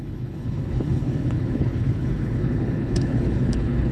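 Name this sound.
vehicle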